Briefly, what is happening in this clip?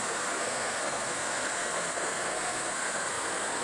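Model passenger train running on layout track: a steady rolling noise from its wheels and motor, mixed with the constant din of a crowded exhibition hall.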